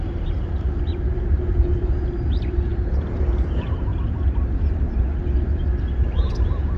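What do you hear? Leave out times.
Outdoor ambience of wind rumbling on the microphone, with scattered short bird chirps and a faint steady hum underneath.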